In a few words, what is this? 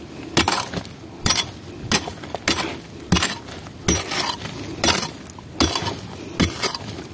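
pick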